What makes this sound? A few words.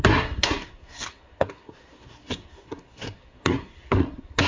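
hammer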